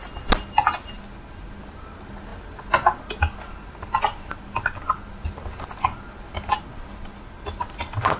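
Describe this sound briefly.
Typing on a computer keyboard: irregular key clicks in short runs.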